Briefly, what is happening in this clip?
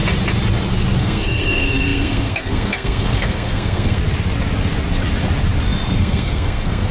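Batata vadas deep-frying in a wok of hot oil, a steady sizzle throughout.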